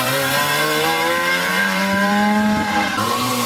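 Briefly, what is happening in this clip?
Trabant 601 rally cars' buzzy two-stroke engines revving hard under load.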